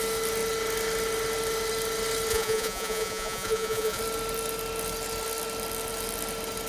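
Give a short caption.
Dazzini TCI260VH chain saw machine running, its cutting chain sawing a vertical cut into the ground.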